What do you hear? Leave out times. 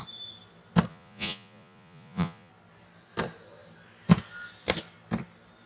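Computer keyboard keys pressed one at a time, about ten separate faint clicks at uneven intervals, over a faint low hum.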